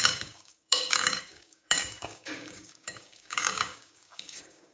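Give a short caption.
Stirring and mashing guacamole in a glass bowl: a utensil scraping and knocking against the glass, with the wet squish of the avocado mash.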